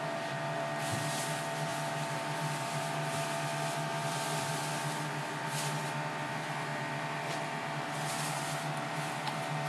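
Steady mechanical hum of kitchen equipment, holding several fixed tones, with short hissing bursts three times.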